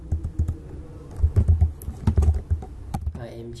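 Typing on a computer keyboard: a run of separate keystrokes, several louder ones in the middle.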